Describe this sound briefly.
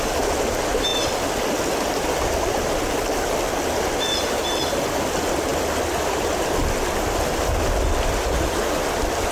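Shallow stream water rushing steadily over a low rock-and-log weir and through a riffle.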